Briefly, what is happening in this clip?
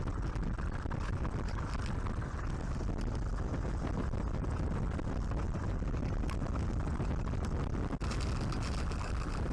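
Open-cockpit biplane's engine and propeller running loud and steady on the ground, with wind rushing over the microphone.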